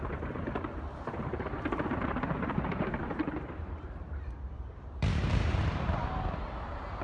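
Aerial fireworks going off in quick succession, a dense run of pops and crackles, with a sudden loud boom about five seconds in.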